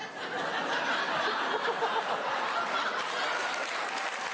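Audience laughing and clapping, starting abruptly and going on steadily.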